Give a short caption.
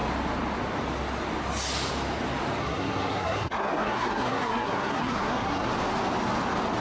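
Road traffic on an elevated spiral ramp: cars and trucks driving past, their noise swelling and fading.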